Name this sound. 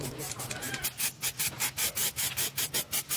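spray can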